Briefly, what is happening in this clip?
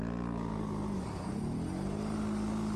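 CF Moto CForce 1000 ATV's V-twin engine revving up and easing off as it is ridden, its pitch rising and falling in about six long sweeps.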